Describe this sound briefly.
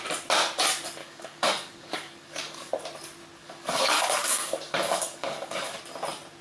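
Plastic ball-track cat toy clattering as two kittens bat at it, the balls rattling around the track in irregular bursts.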